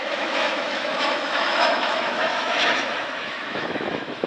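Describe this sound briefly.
Twin-turbofan Embraer E-Jet regional jet passing low on final approach, engines at approach power.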